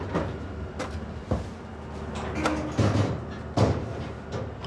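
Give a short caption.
Hands slapping and patting kaak dough flat on a worktop strewn with sesame seeds.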